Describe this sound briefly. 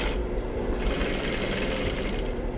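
Gemsy industrial lockstitch sewing machine stitching through layers of denim in about four runs with three short breaks, over a steady low motor hum.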